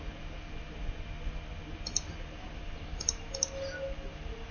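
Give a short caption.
Computer mouse clicking.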